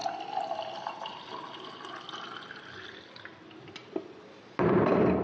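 Water being poured into a glass over chia seeds, its pitch rising as the glass fills for about three and a half seconds. Near the end comes a brief, louder noise of under a second.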